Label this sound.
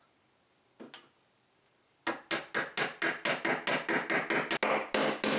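hammer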